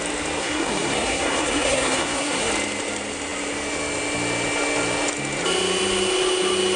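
Electric stand mixer running steadily, its beaters creaming butter, eggs and brown sugar in a stainless steel bowl. The motor hum steps up in pitch and gets a little louder about five and a half seconds in.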